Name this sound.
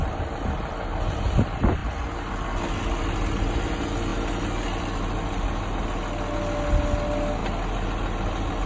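chainsaw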